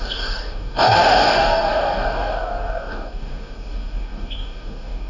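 A person sighing into the microphone: a faint breath in, then a loud long breath out about half a second in that fades away over about two seconds.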